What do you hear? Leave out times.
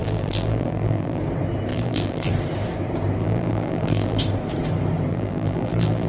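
A knife clicking and tapping on a chopping board as amla (Indian gooseberries) are cut: about five sharp, irregular clicks over a steady low hum.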